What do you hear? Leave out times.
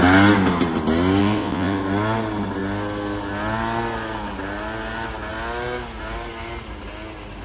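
Piaggio Zip scooter with a swapped-in 125cc Piaggio Runner engine riding away.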